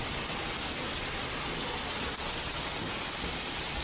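Ground sausage frying in a skillet, a steady sizzling hiss.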